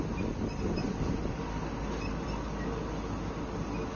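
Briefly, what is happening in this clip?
Passenger train heard from a window of its own carriage: a steady low rumble of the train on the rails, with no distinct clacks or other single events.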